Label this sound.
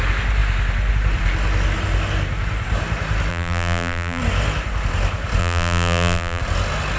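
truck engine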